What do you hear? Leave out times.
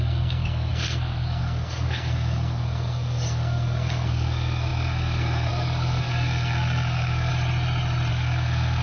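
John Deere 5105 tractor's three-cylinder diesel engine running steadily under load, pulling a disc harrow through tilled soil.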